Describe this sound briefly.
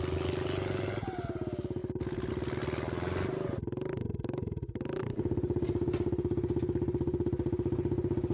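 Small engine of a handmade mini tractor running steadily as it pulls a loaded trailer along a dirt track.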